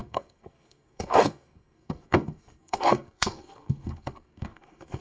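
Trading cards being handled and flicked through: a string of short rustles, slides and light taps, with a few louder scrapes about a second in and again around two and three seconds in.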